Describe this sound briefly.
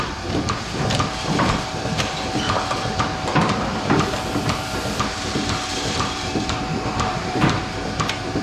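DeLaval milking robot at work under a cow: a steady mechanical tone and a constant run of clicks and knocks from its arm and valves.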